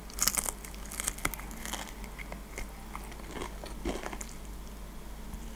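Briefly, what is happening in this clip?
Close-miked eating of crunchy fried chicken drumstick and noodles: irregular crisp crunches and chewing mouth sounds, over a steady low hum.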